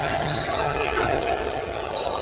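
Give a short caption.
Basketball dribbled and bouncing on a wooden court in a large sports hall, with sharp knocks at irregular intervals. Voices from players, coaches and spectators call out throughout, echoing in the hall.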